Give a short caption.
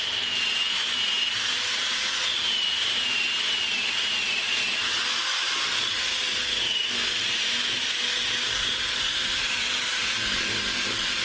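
Handheld power drill with a twist bit running steadily while boring through a wooden plank. It is working out the wood between two drilled holes to join them into a slot. The motor whine wavers a little in pitch as the bit is worked.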